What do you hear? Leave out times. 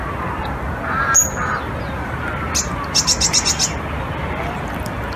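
Goose barking.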